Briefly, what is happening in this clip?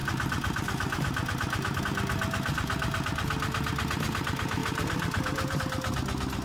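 Single-cylinder diesel engine of a two-wheel walking tractor running steadily, its rapid firing beats even throughout.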